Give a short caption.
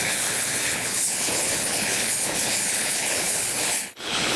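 Oxyacetylene torch flame hissing steadily and loudly.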